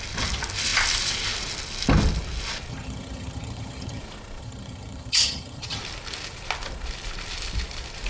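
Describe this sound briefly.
Metal bike-rack bars and fittings knocking and clanking on a pickup tailgate as they are handled and unwrapped, about a dozen sharp knocks spread through, with rustling of the plastic packing wrap.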